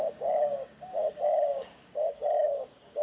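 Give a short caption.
Spotted dove giving its bowing coo, the courtship 'gù' of Vietnamese dove keepers: short, low coo notes.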